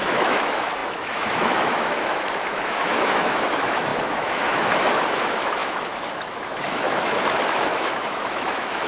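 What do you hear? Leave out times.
Ocean surf.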